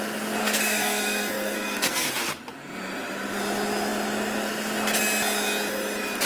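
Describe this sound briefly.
A Breville Juice Fountain centrifugal juicer runs at its highest speed with a steady motor hum while hard produce is pushed down its feed chute and shredded.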